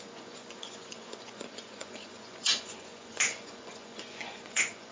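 Three sharp lip smacks or mouth clicks from a person eating close to the microphone, the first about two and a half seconds in and the others over the next two seconds.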